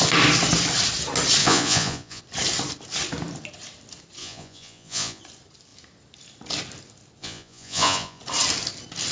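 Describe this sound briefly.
Irregular rustling and scraping of food and utensils being handled, in short noisy strokes that come in clusters with short pauses between them.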